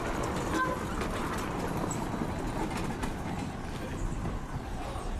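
Steady rolling rumble with a continuous light clatter, like wheels running over a rough surface, and a short pitched tone about half a second in.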